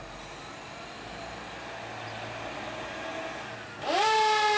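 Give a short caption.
Fire engine siren on a 1996 KME pumper.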